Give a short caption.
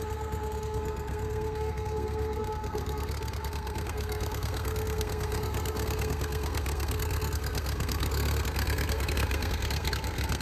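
Ingersoll 4016 garden tractor's engine running steadily, a fast even beat with a steady whine over it.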